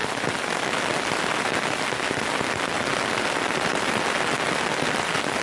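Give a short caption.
Heavy downpour: a steady dense hiss of rain with many individual drops striking sharply close by.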